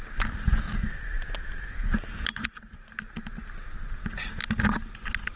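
Surf and splashing in shallow sea water: a steady rushing with scattered sharp splashes and knocks, which drops away briefly about three seconds in.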